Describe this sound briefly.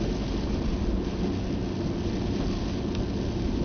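Mazda RX-8 driving through heavy rain, heard from inside the cabin: a steady low rumble of wet-road and tyre noise with a rain hiss. The rotary engine's hum rises and falls, and a few sharp taps come through at scattered moments.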